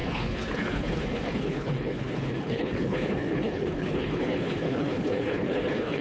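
A railway train running along the track, a steady rumble and rattle of the carriage.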